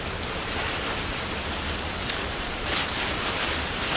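Mostly faint outdoor background, with a soft rustle of the nylon hammock and mesh bug net being handled about three seconds in.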